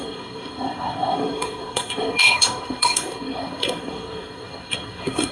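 Metal spoon clinking against a ceramic soup bowl, a handful of sharp clinks with the loudest about two seconds in, between soft chewing and slurping of noodle soup.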